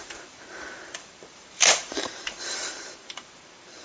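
Handling noise: one sharp click a little under two seconds in, with a few faint ticks and a soft rustle after it.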